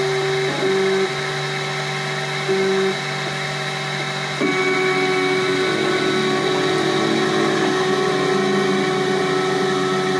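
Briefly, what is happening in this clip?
MakerBot Replicator 2 3D printer running.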